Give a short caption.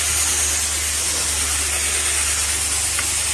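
Carpet-cleaning extraction wand spraying and vacuuming.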